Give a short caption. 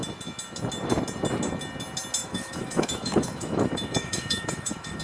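Railroad grade-crossing warning bell ringing rapidly and steadily over the low, rhythmic clatter of a train moving on the track.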